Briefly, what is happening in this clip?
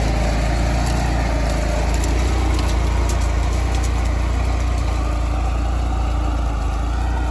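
New Holland 3630 tractor's three-cylinder diesel engine running steadily under load as it pulls a reversible mouldboard plough through the soil.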